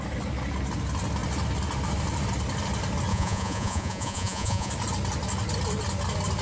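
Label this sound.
car engine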